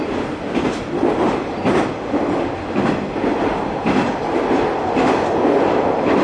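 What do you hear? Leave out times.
KiHa 120 diesel railcar running, heard from inside the car: a steady diesel engine drone under a quick, uneven run of wheel clicks over rail joints.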